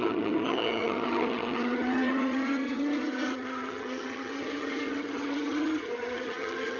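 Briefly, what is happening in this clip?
A pack of historic 1966–1985 Formula 1 cars racing past at full engine noise. Several engines sound at once, their notes rising and falling as the cars go through the corner.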